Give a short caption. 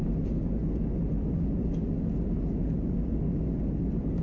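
Steady, loud rumble of an Airbus A320 heard from inside the cabin as the airliner rolls along the runway, with a few faint clicks.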